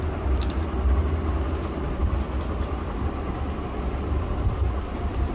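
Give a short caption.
Light clicks and handling noises of small scissors snipping and craft materials being moved on a table.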